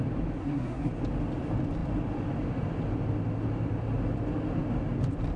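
Steady engine and tyre drone of a moving car, heard from inside the cabin.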